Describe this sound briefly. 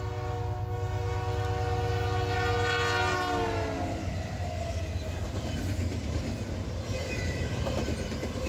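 Norfolk Southern diesel locomotive sounding one long multi-note horn chord as it approaches.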